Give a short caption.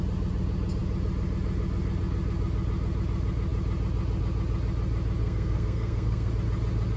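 Chevrolet Tahoe's V8 engine idling steadily just after being started, heard from beneath the truck by the exhaust pipe. The pipe's hole has been patched with FiberFix heat wrap, and no leak is seen.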